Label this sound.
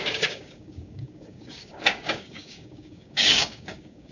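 knife sharpening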